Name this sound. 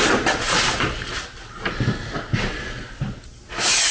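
spray can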